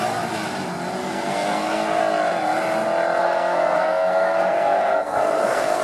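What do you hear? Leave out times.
Drag-racing muscle cars' engines revving hard and running at high rpm, the pitch rising and falling through burnouts and launches.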